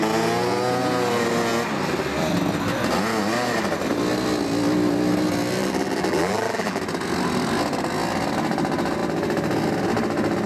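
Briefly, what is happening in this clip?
Sidecar motocross engines revving hard, their pitch rising and falling over and over as a rig struggles in deep mud.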